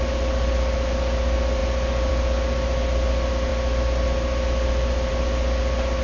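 Steady electrical hum and hiss, with a faint constant whine. There are no other events.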